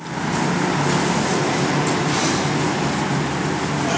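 Steady din of an indoor go-kart hall, with kart engines running on the track. It cuts in abruptly at the start and then holds an even level.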